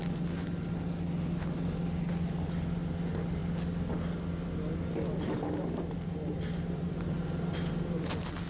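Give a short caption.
Steady drone of a large engine running at constant speed, a deep even hum, with scattered sharp metal knocks and clanks from work on rig fittings.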